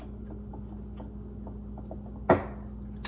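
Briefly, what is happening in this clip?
Bottles and bar tools being handled on a countertop during cocktail-making: scattered faint clicks.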